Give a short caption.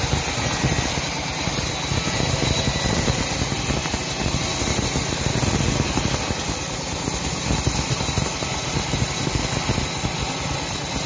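Homemade band sawmill running with its band blade ripping lengthwise through a log.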